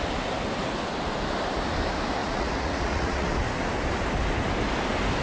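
Steady rushing of surf breaking on a beach, with wind rumbling on the microphone.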